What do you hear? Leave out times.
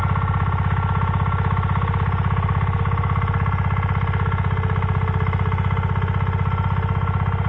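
Two-wheel walking tractor (power tiller) engine running steadily while plowing a field.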